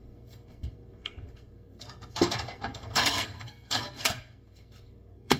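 Ceramic plates being handled on a hard countertop: three loud rasping scrapes through the middle, then three sharp clinks near the end as a plate is knocked and set down.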